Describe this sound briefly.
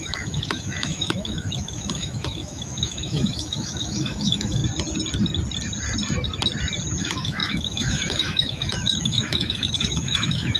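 Insects chirring steadily in a high, pulsing trill, with a few bird chirps and small scattered clicks.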